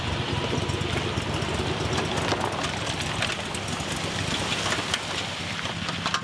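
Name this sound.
engine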